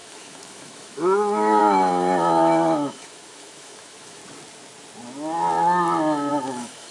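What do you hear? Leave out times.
Striped hyena calling.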